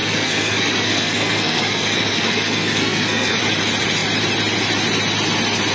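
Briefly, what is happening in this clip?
Diesel engines of an FRM-85F railway formation rehabilitation machine running steadily, with a constant low hum, as the machine moves slowly past.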